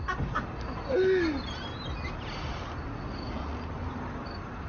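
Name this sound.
laughter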